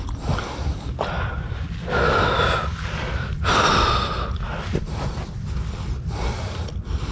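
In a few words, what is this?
breathing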